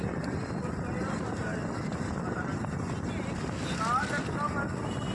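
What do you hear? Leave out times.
Steady rumble of a moving motorcycle with wind on the microphone, heard from the pillion seat.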